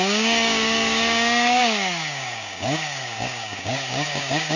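Small electric chainsaw cutting through a Chinese elm trunk. The motor winds up to speed and holds for about two seconds, then slows. It is blipped several times in short bursts and revs up again near the end.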